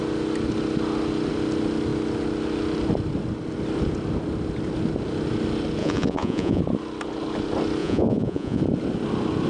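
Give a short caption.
Bow-mounted electric trolling motor running with a steady hum.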